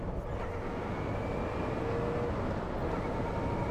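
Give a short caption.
Motorcycle engine pulling and shifting under way, its pitch rising and falling, with wind noise over the helmet microphone.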